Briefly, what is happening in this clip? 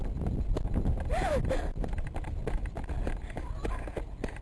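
Running footfalls and thuds of a handheld camera being carried at a run, over a low rumble on the microphone.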